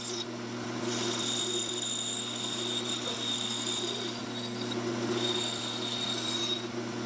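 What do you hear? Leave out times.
Bandsaw running with a steady motor hum while its blade cuts a curved profile through a block of poplar. A high whine comes and goes with each pass of the blade through the wood.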